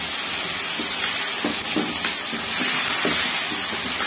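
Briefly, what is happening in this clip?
Raw chicken pieces hitting hot oil and onions in a frying pan and sizzling, the sizzle starting suddenly and slowly dying down. A spatula stirs them, clacking and scraping against the pan.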